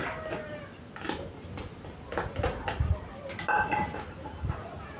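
Kitchen utensils and a large bowl knocking and clinking as peyek ingredients are handled and mixed by hand, with scattered short knocks and one sharp, briefly ringing clink a little before four seconds in.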